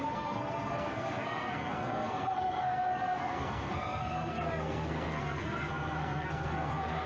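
Funfair noise at a swinging pendulum thrill ride: several overlapping wailing tones rise and fall over a busy background. A low steady drone joins about four and a half seconds in.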